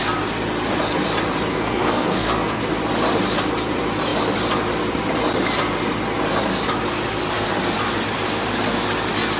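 Chicken-cage wire mesh welding machine running: a loud, steady mechanical clatter over a low hum, with a sharper, brighter stroke about once a second as the machine cycles.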